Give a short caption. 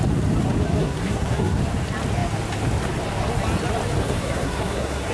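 Wind rumbling on the microphone over the splashing of a large crew paddling a long Khmer racing boat.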